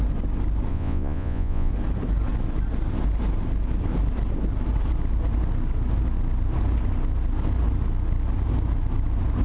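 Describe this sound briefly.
Tugboat's diesel engines running steadily with a deep, even hum, heard from on deck over a broad wash of wind and water noise.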